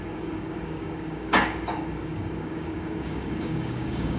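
One sharp knock of kitchenware, with a weaker tap just after it, about one and a half seconds in, over a steady low hum. A low rumble builds toward the end.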